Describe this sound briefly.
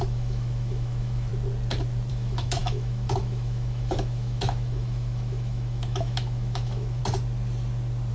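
Computer keyboard typing: irregular key clicks, unevenly spaced with short pauses, over a steady low electrical hum.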